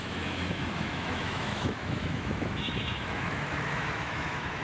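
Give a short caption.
Busy road traffic.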